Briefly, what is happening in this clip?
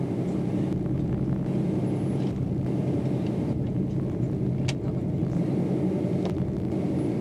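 Steady low engine rumble heard from inside a bus.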